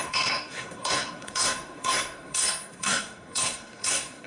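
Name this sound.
blacksmith hammer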